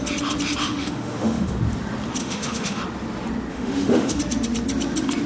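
Grooming scissors snipping a Pomeranian's fur, quiet runs of quick metallic snips coming in several short bursts.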